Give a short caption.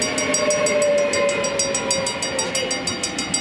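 Mechanical bells at a Dutch level crossing ringing in rapid, regular strokes while a VIRMm double-deck intercity train passes. The train's running noise.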